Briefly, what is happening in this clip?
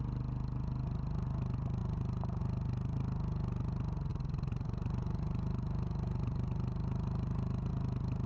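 2021 Husqvarna 701 supermoto's single-cylinder engine, fitted with a Wings exhaust, running steadily under way on a dirt trail.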